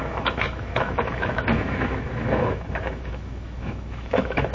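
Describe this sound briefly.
Scattered light clicks and taps of a toy truck being handled on a tabletop, its hinged trailer ramp being opened.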